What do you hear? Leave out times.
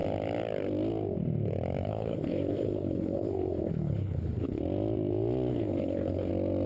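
Small single-cylinder four-stroke pit bike engine, heard from on board, revving up and falling back again and again as it is ridden hard through the turns of a dirt track.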